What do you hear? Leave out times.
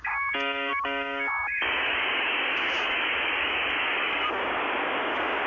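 Dial-up modem connection sound as heard down a phone line. It starts with beeping handshake tones.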